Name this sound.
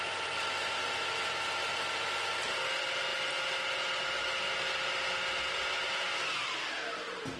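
lathe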